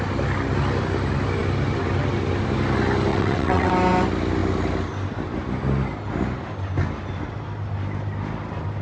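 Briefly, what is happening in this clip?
Western Star heavy truck's diesel engine running under load.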